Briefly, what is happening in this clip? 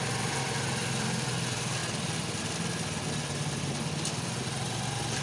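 A vehicle's engine running steadily while it drives along, heard from inside the passenger cab. Its pitch rises and falls a little as the speed changes.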